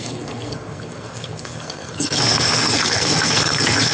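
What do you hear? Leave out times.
Tap water running into a plastic paint-sprayer FlexLiner cup as it is rinsed out in a utility sink.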